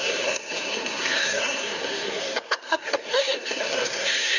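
Electric stand mixer motor running steadily while flour is added to whipped batter.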